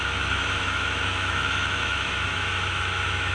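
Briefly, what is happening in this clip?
Paramotor engine and propeller running steadily at cruise power in flight, a constant engine drone with a hissing top.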